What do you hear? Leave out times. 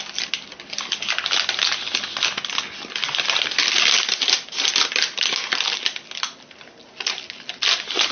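White paper wrapping crinkling and rustling in irregular bursts as a pastry is unwrapped by hand.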